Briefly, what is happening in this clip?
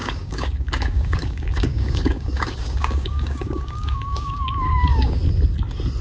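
Siberian Husky mother licking and chewing at a newborn puppy's amniotic sac: a steady run of wet, clicking licks and nibbles.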